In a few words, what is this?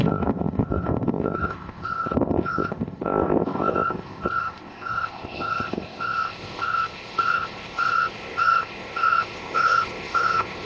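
reversing alarm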